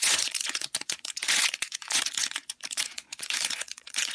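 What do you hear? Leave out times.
Thin clear plastic packaging bag crinkling in quick, irregular crackles as hands squeeze and turn the packaged squishy toy inside it.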